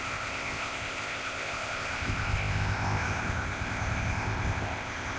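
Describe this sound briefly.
Heavy diesel engine of a wheel loader running under load as it tows a bus by cable.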